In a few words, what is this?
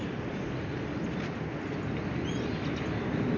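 bird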